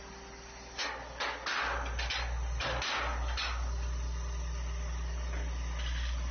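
Rear-loader garbage truck emptying a steel dumpster into its hopper: a run of loud metal bangs about a second in as the tipped container knocks against the hopper, over the truck's engine running at raised speed. A short rushing hiss comes near the end.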